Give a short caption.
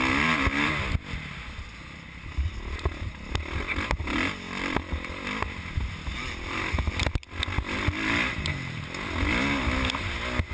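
Dirt bike engine revving, its pitch climbing as it accelerates and dropping sharply at gear changes and throttle-offs, several times over. Heard from the rider's helmet, with a steady rush of wind and occasional sharp knocks.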